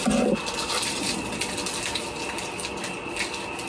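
A short knock about a quarter second in, then a steady faint hiss with light scattered crinkles of plastic MRE packaging being handled and cut open with a knife.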